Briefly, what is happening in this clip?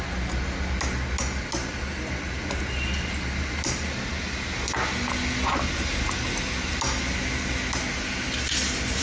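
Small metal repair tools clicking and tapping on the bench during phone circuit-board rework, about a dozen sharp clicks scattered through, over a steady low hum.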